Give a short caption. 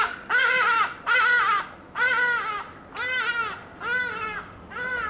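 Hadeda ibis calling.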